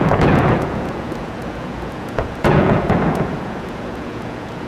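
Aerial firework shells bursting: two booms just after the start, then a small pop and two more booms around the middle, each trailing off into a rolling echo.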